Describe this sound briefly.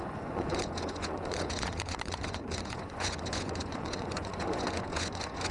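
Road bike ridden uphill, heard from its own handlebars: a steady rush of wind and tyre noise on asphalt, broken by frequent short clicks and rattles.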